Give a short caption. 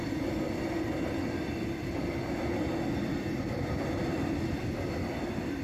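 Six-car Alstom X'Trapolis electric suburban train passing over a level crossing.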